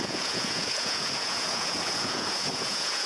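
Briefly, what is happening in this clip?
Sea water rushing and splashing along the hull of a sailboat under way, mixed with wind buffeting the microphone.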